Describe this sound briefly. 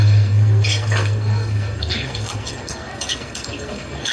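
Spoons and forks clinking and scraping on plates as several people eat, with scattered sharp clinks.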